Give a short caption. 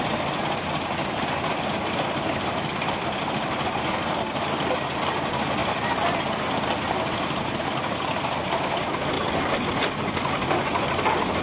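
Large antique New Huber traction engine running as it drives slowly by on steel wheels, a steady dense mechanical clatter of engine and running gear.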